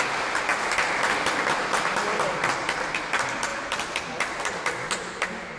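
A small crowd applauding, many hands clapping at once, the clapping thinning out toward the end.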